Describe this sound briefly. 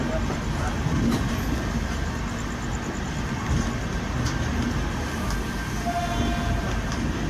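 Passenger train rolling through a station yard, heard from inside the coach: a steady rumble of wheels on rails, broken by irregular clacks and knocks as the wheels run over the track.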